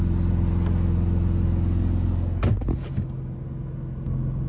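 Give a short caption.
McLaren Artura's twin-turbo V6 idling steadily.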